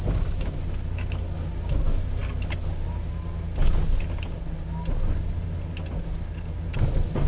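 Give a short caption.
A pickup-mounted snowplow being worked.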